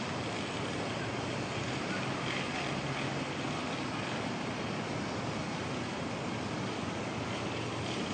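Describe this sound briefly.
Steady wash of distant city traffic noise with a faint low hum, even throughout.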